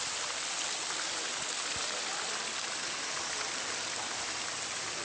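Water fountain splashing in a steady, unbroken rush.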